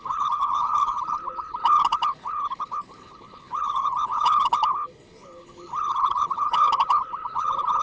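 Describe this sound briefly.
Zebra dove (perkutut) cooing.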